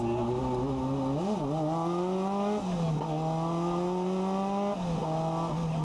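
Renault 5 Turbo rally car's turbocharged four-cylinder engine, heard from inside the cabin, accelerating hard out of a tight bend. The pitch climbs, drops at an upshift about two and a half seconds in, climbs again and drops at a second upshift about four and a half seconds in, then holds steady.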